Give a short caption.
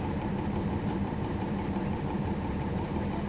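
Cabin sound of a NABI transit bus's Cummins ISL9 straight-six diesel engine running.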